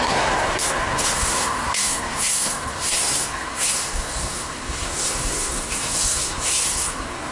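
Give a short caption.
Irregular short bursts of rustling, about ten of them.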